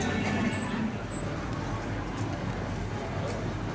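A car driving slowly past, a steady low engine and road rumble, with people talking in the background.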